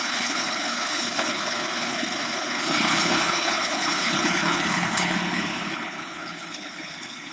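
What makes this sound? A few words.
hay squeeze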